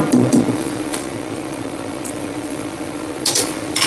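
A plastic drafting triangle knocking and clacking on a drawing board as it is handled and set in place: a quick run of about four sharp knocks at the start, then single taps about a second in and near the end, over a low steady room hum.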